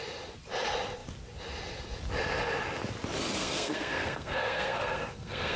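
A man breathing hard close to the microphone, one heavy breath about every second, winded from climbing over boulders. A single light click sounds about two-thirds of the way through.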